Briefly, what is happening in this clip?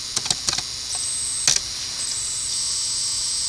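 Computer keyboard keystrokes.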